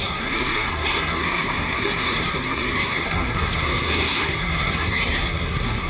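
Outboard motor running steadily as the boat moves under way, with water rushing in the churning wake.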